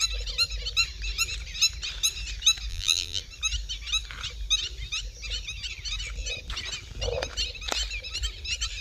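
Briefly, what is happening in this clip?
A dense chorus of many birds chirping at a lake, steady throughout.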